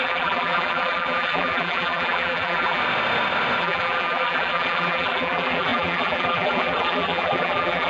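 Homemade turbojet engine built from a turbocharger running steadily: a loud, even rushing roar with a thin steady whine over it.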